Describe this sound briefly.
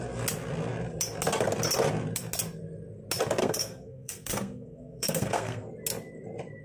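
Three Metal Fight Beyblade tops, among them Gravity Perseus 145WD and Rock Aries 145SD, whirring as they spin on a plastic stadium floor, with sharp clacks each time their metal wheels strike one another or the stadium wall.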